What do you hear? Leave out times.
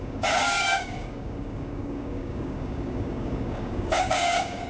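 Eurosprinter class 120 electric locomotive's horn sounding a series of short toots, singly and in groups of two or three, over the steady running noise and hum of the locomotive in motion.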